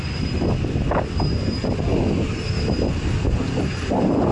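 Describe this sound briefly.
Freight train of container flat wagons rolling past on the rails: a steady rumble of wheels with irregular clanks and knocks from the cars, and a faint high whine now and then.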